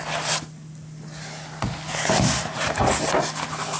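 Paper and a paperback book being handled: a brief rustle of a sheet at the start, then soft rustles and a few light knocks as the book is laid open.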